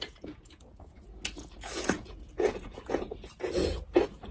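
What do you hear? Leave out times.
Close-up chewing and crunching of food by two people eating with their hands, with irregular crisp bites and crackles.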